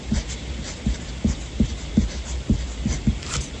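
Pen writing on paper, faint: light scratching strokes with about ten soft taps as the tip meets and leaves the page.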